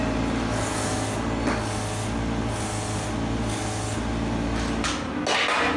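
A series of short hissing puffs from a hand-pumped air marker sprayer blowing marker ink onto the card. About five and a half seconds in come a few sharp knocks of things being set down on a glass tabletop.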